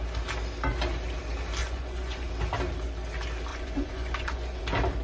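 A spoon stirring food in a pan, giving irregular light clicks and scrapes against the pan, over a steady low hum.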